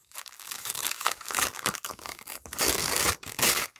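Gift wrapping being torn and crinkled by hand as a present is unwrapped: a continuous, uneven rustling and ripping that grows louder near the end.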